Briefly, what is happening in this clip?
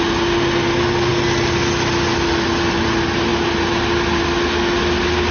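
Heavy traffic labouring up a steep mountain hairpin: a bus's and trucks' engines running under load, with a horn sounding.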